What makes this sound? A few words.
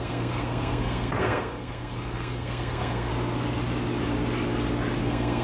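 knock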